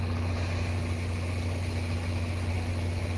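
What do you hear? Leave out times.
The engine of a sand-unloading dredge pump running steadily with a low, constant hum, under the hiss and gush of water jets washing sand and slurry pouring off the barge.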